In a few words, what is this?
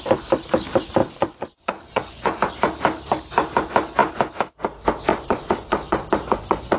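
knife chopping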